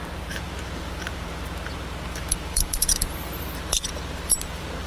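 Small metallic clicks and taps of an open-end wrench on the throttle cable adjuster's lock nut as it is snugged down. They come as a scatter of short clicks from about halfway through, the sharpest a little before the end, over a steady low hum.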